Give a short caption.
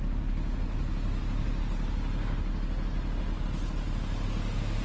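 Diesel semi-truck engines running at low speed, a steady low drone.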